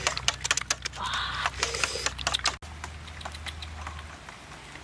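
Metal spoon beating raw eggs in a stainless steel bowl: rapid clinks and scrapes of the spoon against the bowl. After a sudden cut about three seconds in, fainter, sparser ticks go on.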